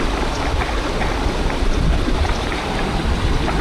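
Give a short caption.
Shallow river water running over a riffle, a steady rushing noise, with wind buffeting the microphone in uneven low rumbles.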